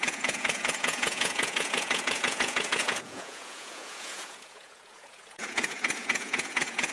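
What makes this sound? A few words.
tractor engine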